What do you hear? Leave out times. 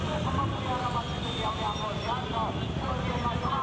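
Many motorcycle engines running and revving together as a dense mass, mixed with crowd voices shouting.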